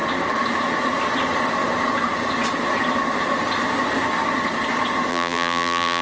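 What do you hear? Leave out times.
Whole mantis shrimp deep-frying in a wok of hot oil.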